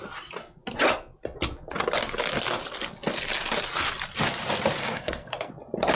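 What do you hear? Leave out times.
Clear plastic shrink-wrap being torn and crumpled off a sealed trading-card box: a dense crinkling crackle.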